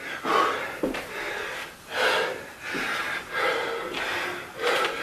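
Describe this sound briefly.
A man breathing hard through a set of lunges.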